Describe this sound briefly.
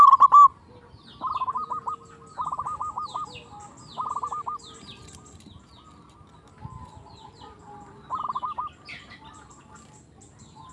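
Zebra dove (perkutut) cooing: a run of short rolling phrases, each a quick trill of notes on one pitch.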